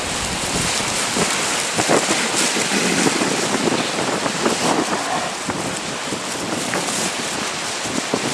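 Wind buffeting the camera's microphone in uneven gusts, stronger in the middle, over the wash of waves on choppy sea.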